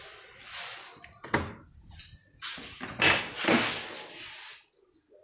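Car doors of a Suzuki Cultus being handled: some rustling, then three clunks, the last two loudest and about half a second apart.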